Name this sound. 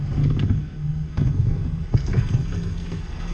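engine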